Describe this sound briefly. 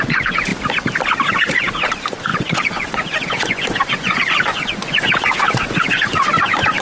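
A flock of white chickens feeding on scattered corn, giving many short, high, overlapping calls, with small ticks throughout.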